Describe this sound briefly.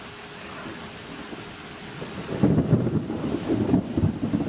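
Heavy thunderstorm rain falling steadily.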